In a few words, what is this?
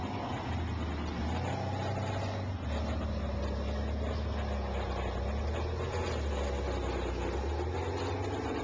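tank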